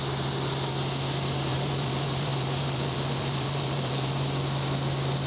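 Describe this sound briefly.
Helicopter in flight heard from inside the cabin: the engine and rotors make a loud, steady drone with a strong low hum that holds level.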